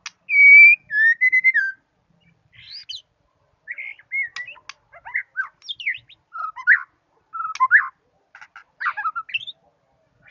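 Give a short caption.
Female white-rumped shama singing.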